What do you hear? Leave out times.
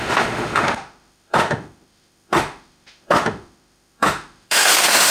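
Scattered sharp knocks and clatters of scrap lumber and metal siding being thrown onto a debris pile.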